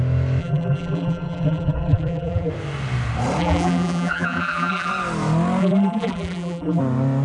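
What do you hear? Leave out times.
Racing cars at full throttle on a hillclimb course, one after another, including an air-cooled Porsche 911 and a VW Beetle: each engine revs up, drops in pitch at a gear change and climbs again. The sound breaks off abruptly several times as one car gives way to the next.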